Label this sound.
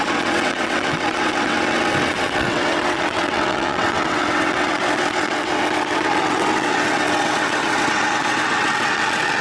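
dirt bike engine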